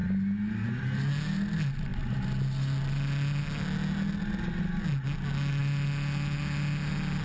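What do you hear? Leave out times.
1988 Suzuki GSX-R750J's oil-cooled inline-four engine, heard from on board the bike.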